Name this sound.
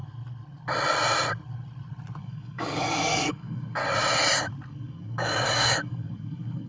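owl chick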